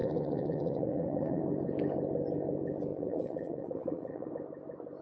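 Dodge Ram 1500's 5.7-litre Hemi V8 idling steadily, heard at its twin exhaust tips, growing quieter over the last couple of seconds.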